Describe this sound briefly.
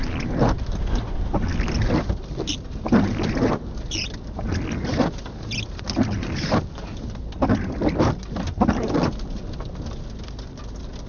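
Wind buffeting the microphone.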